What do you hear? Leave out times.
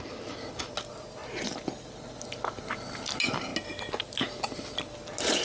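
A person slurping and chewing instant ramen noodle soup, with short clicks of a metal fork against the china bowl.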